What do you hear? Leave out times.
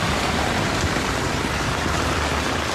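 Steady rain falling on a wet paved street: an even, continuous hiss of rain.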